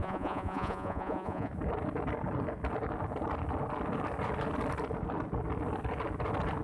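Wind rushing and buffeting over the microphone on a moving motorbike, a steady rough rumble with the bike's engine and tyre noise underneath.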